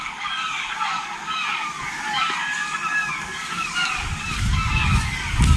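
A flock of gulls calling over and over, many short cries overlapping. A low rumble comes in about three and a half seconds in and grows louder.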